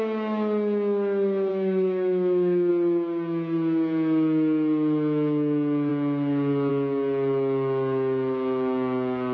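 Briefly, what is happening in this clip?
Federal Signal STL-10A outdoor warning siren sounding a short alert: a steady, loud tone.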